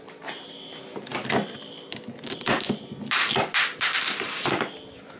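Rustling, crackling handling noises, loudest about two and a half to four and a half seconds in, over a faint high-pitched smoke-alarm beep that sounds about a second and one and a half seconds in and again at the end, with a low steady hum underneath.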